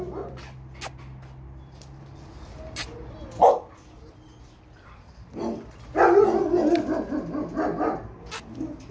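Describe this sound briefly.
Dogs barking in shelter kennels.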